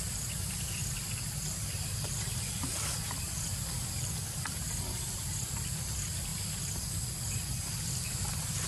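Outdoor ambience of insects trilling steadily at a high pitch with a faint regular pulse, over a low steady rumble, with a few faint clicks.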